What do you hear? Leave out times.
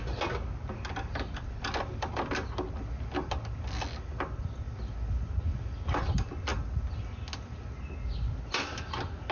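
Scattered metal clicks and taps of a small ratcheting wrench and terminal bolt as the negative cable is fastened to a riding-mower battery, over a low steady rumble.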